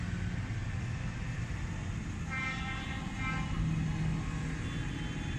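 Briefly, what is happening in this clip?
A procession of large farm tractors driving past, their diesel engines running steadily.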